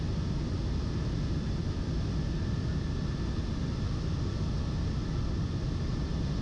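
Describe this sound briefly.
Loud, steady engine and airflow noise of a military transport aircraft in flight, heard from inside its cargo hold.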